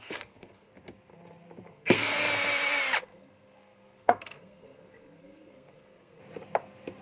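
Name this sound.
cordless drill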